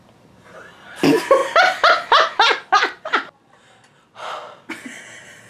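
Hearty laughter: a quick run of about nine loud 'ha' pulses over about two seconds, then a breath and a quieter breathy laugh near the end.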